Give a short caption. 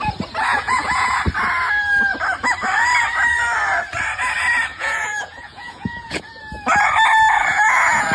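Many gamefowl roosters crowing, one after another and sometimes several at once, with barely a break between crows.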